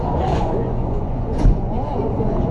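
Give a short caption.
Muffled voices of people talking close by, unclear as words, over a steady low hum, with scattered sharp knocks and clicks.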